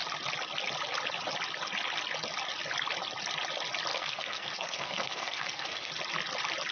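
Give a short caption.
Water of a shallow, rocky stream trickling steadily: an even, unbroken rush of water with no pauses.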